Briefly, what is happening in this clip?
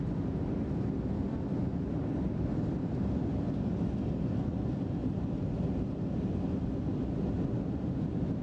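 Steady cabin noise inside an Airbus A320 descending on approach: an even, low drone of the jet engines and the airflow past the fuselage.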